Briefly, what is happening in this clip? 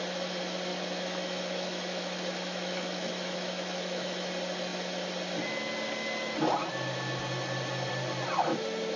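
Colinbus CNC profiler running.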